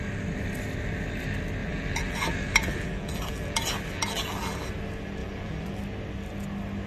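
Steel spoon scraping and clinking against the inside of a terracotta clay pot as chilli paste is scooped out, in scattered strokes with one sharper clink about two and a half seconds in.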